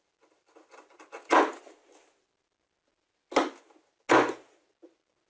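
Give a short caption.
Wood chisel pushed by hand into plywood, paring a round hole out into a hexagonal recess.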